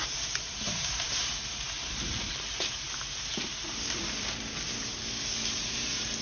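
Smoked tri-tip sizzling steadily as it is reverse-seared on a hot grill grate, with a few light clicks.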